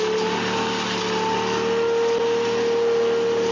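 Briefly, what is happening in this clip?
Truck-mounted leaf vacuum running steadily, its gas engine and fan giving a constant loud whine over a rushing of air as leaves are sucked up through the wide hose.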